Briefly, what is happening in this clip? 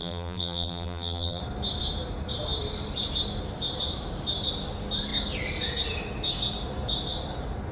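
Park morning ambience.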